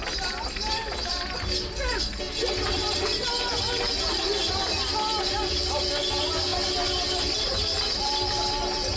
cologne, am domhof, vor museum ludwig, puppenspieler
älterer puppenspieler mit kinderunterstützung vor dem museum ludwig, sonntag nachmittags
soundmap nrw: social ambiences, art places and topographic field recordings
24 September 2008